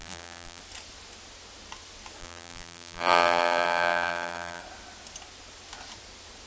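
A man sighs once, about three seconds in: a breathy exhale lasting about a second. A few faint computer mouse clicks come before and after it.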